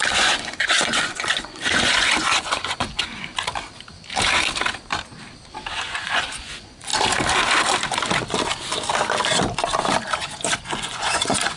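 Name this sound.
pestle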